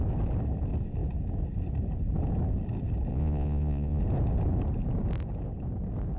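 Wind buffeting an outdoor nest camera's microphone: a loud, steady low rumble with a brief higher sound about five and a half seconds in.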